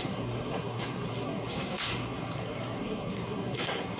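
Camera tripod being handled: one sharp click about two seconds in, with a few fainter clicks and knocks around it.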